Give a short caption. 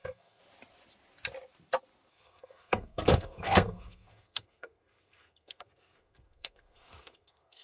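Food packaging rustling and kitchen items knocking and clattering as a multi-cooker is loaded.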